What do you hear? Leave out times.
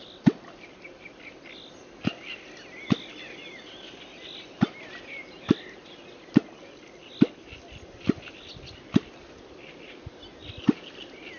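Kvok.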